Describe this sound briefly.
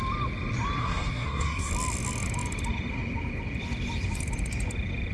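Outdoor ambience: a steady low rumble under a constant high-pitched whine.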